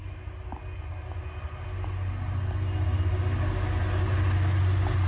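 EWS Class 66 diesel-electric locomotive 66158 approaching, its two-stroke V12 EMD engine running with a steady low drone that grows steadily louder as it nears.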